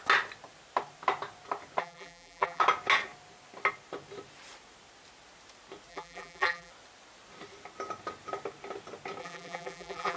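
Metal clinks and knocks as a crankshaft is worked out through the main bearing of an air-cooled twin-cylinder engine block, some of them leaving a short metallic ring. The loudest knock comes about half a second in, and a run of lighter clinks follows near the end.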